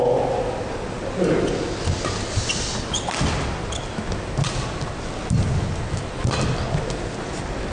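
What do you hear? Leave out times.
Badminton rally.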